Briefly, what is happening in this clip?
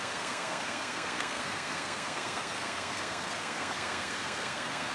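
Shallow mountain river rushing over rocks through rapids: a steady, even rush of water.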